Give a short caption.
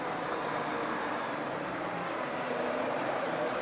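Hydraulic excavator working.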